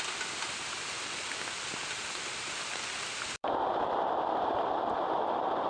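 Steady rain falling. About three and a half seconds in it cuts abruptly to louder, heavier rain with a lower, fuller hiss.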